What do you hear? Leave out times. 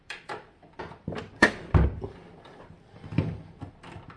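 Irregular small clicks and taps of a screwdriver and loose metal screws being handled on a wooden desk beside a microwave's sheet-metal case.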